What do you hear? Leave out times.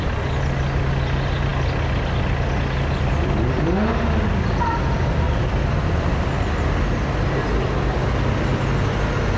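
Road traffic: a vehicle engine running with a low steady hum, with other traffic going by.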